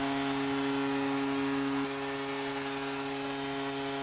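Arena goal horn blowing one long steady blast over crowd noise, sounding for a home-team goal.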